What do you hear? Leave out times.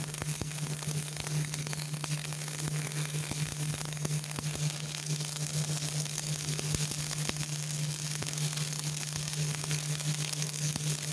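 Stick-welding (SMAW) arc on DC from a welding rectifier with an E6013 electrode.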